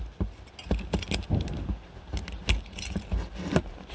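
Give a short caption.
Peel-off metal lid being torn back from a can of dry dog food, with irregular metallic clicks and crinkling as the lid bends and comes away.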